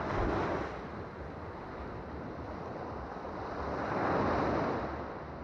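Small waves breaking and washing up a sandy Baltic Sea beach at the water's edge. One wave washes in just after the start, and a louder one breaks about four seconds in.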